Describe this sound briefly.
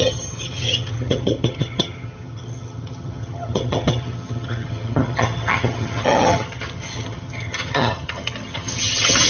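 Scattered clinks and knocks of metal beaters and utensils against a glass mixing bowl.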